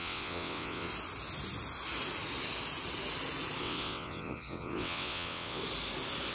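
Compressed-air gravity-feed paint spray gun spraying primer onto a car trunk lid, a steady unbroken hiss of air and atomised primer.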